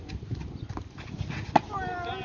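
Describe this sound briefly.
Tennis ball struck by rackets in a rally.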